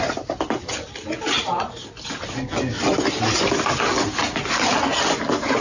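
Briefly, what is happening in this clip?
Gift packaging being torn open and handled, crinkling and rustling in quick, irregular crackles.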